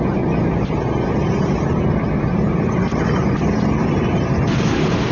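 Diesel-hydraulic locomotive (BB 304) running light toward the listener, its diesel engine running with a steady low rumble. About four and a half seconds in, the sound turns brighter and hissier.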